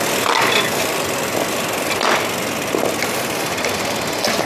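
A few faint, sharp clicks, four in all and spaced irregularly, over a low steady hiss.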